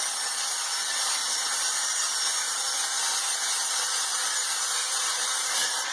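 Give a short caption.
Angle grinder running steadily against the steel forge body, its disc grinding the metal edge clean with a continuous high whine that eases briefly a few times as the disc comes off the work.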